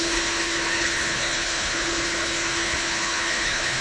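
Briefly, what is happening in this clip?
Steady roar of a waterfall.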